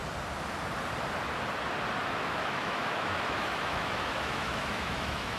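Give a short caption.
Sea waves breaking and foaming up a shore. There are two long surges.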